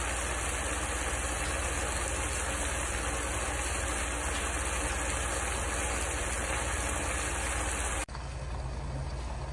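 Gochujang-marinated pork belly sizzling steadily in a frying pan over low heat. About eight seconds in it cuts to a quieter simmer under a glass lid.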